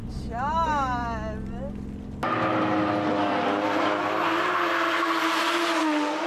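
Inside a drift car's cabin, the engine runs under a voice exclaiming for about two and a half seconds. Then a sudden change to a drift car heard from trackside: the engine is held high and wavers while the tyres screech in a long slide. It stops abruptly near the end.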